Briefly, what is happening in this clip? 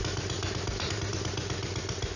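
Homemade metal 3D-printed single-cylinder engine running steadily.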